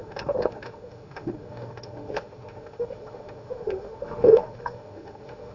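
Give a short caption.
Underwater sound of an underwater hockey game in a tiled pool, heard through the water.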